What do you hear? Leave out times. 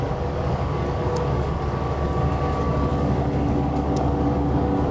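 Cummins ISL9 diesel engine and Allison transmission of a 2011 New Flyer XD40 transit bus running steadily at highway speed, heard from inside the passenger cabin with road noise.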